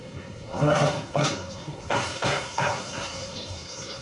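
Several light knocks and clinks of pots and a cooking utensil handled at a gas stove, irregularly spaced, with a softer scraping rustle about a second in.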